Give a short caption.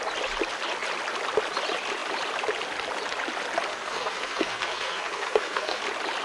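Running water: a stream babbling steadily, with no pauses.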